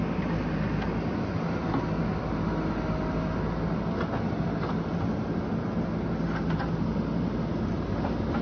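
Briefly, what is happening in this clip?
JCB backhoe loader's diesel engine running steadily at working speed, with scattered knocks and clanks from digging among rocks.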